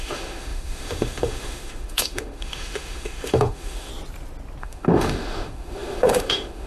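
Pistons and connecting rods being handled on a workbench: a few sharp metal clacks and knocks, the loudest about five seconds in and again about a second later.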